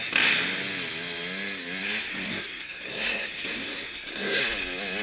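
Motocross bike engine revving up and down as the rider accelerates along a dirt track, its pitch rising and falling repeatedly with the throttle. Wind hiss on the helmet camera runs underneath.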